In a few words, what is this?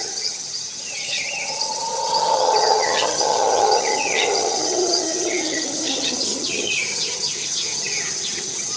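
howler monkey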